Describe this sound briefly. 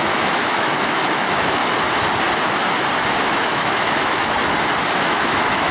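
Whitewater river rapids rushing over rocks, a steady, even noise.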